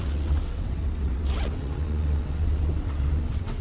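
Car engine running with a steady low rumble as the car pulls away, with a short sharp rasp about one and a half seconds in and another brief noise near the end.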